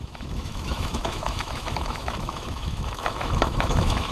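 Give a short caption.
Mountain bike ridden fast down a bumpy dirt singletrack: tyres rolling over dirt, with chain and frame rattling in many small clicks over the bumps and a steady rumble of rushing air on the microphone.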